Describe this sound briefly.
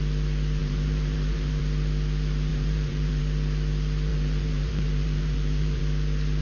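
Steady electrical hum made of several low, evenly spaced tones, under a constant hiss.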